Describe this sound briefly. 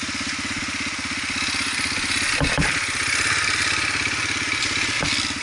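Dirt bike engine running at a steady pitch.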